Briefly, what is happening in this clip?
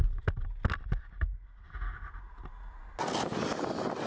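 Wind buffeting an action camera's microphone as a shopping cart rolls fast down a paved hill, with sharp rattling clicks from the cart.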